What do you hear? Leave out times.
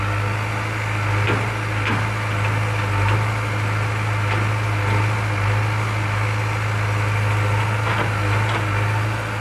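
JCB 3DX backhoe loader's diesel engine running steadily under digging work, with scattered knocks and clunks as the backhoe bucket digs into stony soil.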